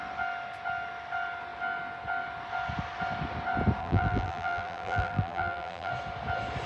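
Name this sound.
crossing alarm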